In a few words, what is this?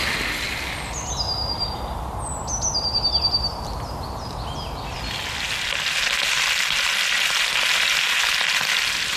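frying food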